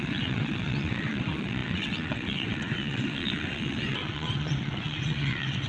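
Open-air ambience: a steady low rumble with birds chirping in short bursts, and a faint tap about two seconds in.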